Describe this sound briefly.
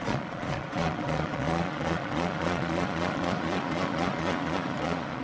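Turbocharged diesel engine of a John Deere 4640 pro stock pulling tractor.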